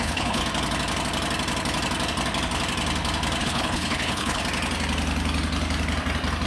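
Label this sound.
motorcycle engine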